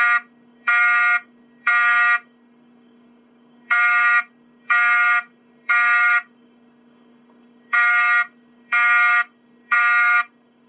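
Wheelock ET-1010 speaker/strobe sounding a buzzy fire-alarm tone in the temporal-three pattern: three half-second beeps, a pause, and the group repeated three times. Temporal-three is the standard signal to evacuate for a fire.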